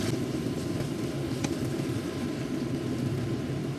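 Tomato sauce simmering in a frying pan while a wooden spatula stirs it, over a steady low rumble, with one faint tap of the spatula about one and a half seconds in.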